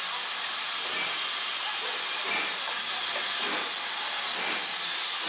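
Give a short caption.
GWR Hall class two-cylinder steam locomotive No. 6988 Swithland Hall pulling away with its train: hissing steam.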